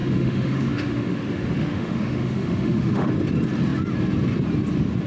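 Motor grader's diesel engine running steadily as the machine works along a dirt road, with a few faint short chirps above the engine.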